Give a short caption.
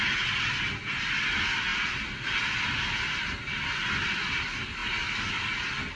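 Reading & Northern T1 No. 2102, a 4-8-4 steam locomotive, working slowly with its cylinder cocks open: a steady, loud hiss of steam.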